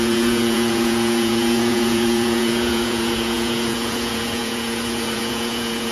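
Fresh-air supply pump feeding a respirator mask, running steadily: a constant motor hum with a hiss of moving air.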